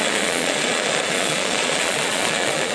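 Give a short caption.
Steady, even hiss of rain that does not change in level.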